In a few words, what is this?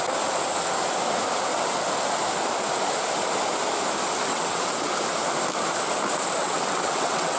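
insect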